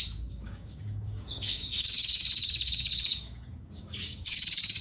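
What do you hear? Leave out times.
A prinia singing.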